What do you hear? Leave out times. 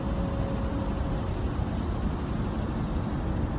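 Steady low background rumble of distant road traffic.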